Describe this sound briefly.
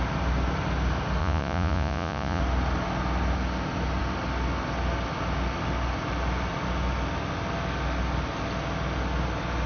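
Two Ford three-cylinder diesel tractor engines running steadily under heavy load, one tractor pulling the other, which is bogged down and hitched with a loaded trolley, by a chain; a deep low throb throughout.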